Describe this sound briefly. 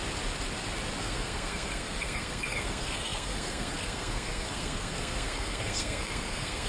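Steady outdoor background noise, a rushing hiss heaviest in the low end, with a few short bird chirps scattered through it.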